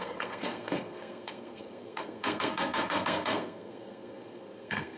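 Chopped onion tipped from a bowl into an empty stainless steel pot, landing softly, then a quick run of about eight sharp clinks of the bowl knocking against the steel pot, and two more knocks near the end.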